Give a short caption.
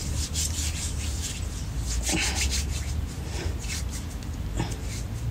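Hands rubbing together, working hand sanitizer in to clean product off the skin: faint, repeated rubbing strokes.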